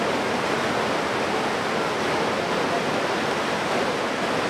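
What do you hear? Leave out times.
Shallow river rushing over rocks in rapids: a steady, even roar of white water.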